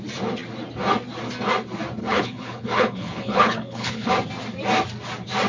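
Shovel blade scraping and chopping at dirt and gritty ground in regular strokes, about one and a half a second, starting about a second in.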